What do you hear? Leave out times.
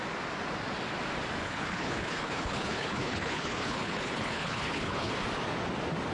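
Whitewater of a class II rapid in spring flood rushing around a canoe running through it.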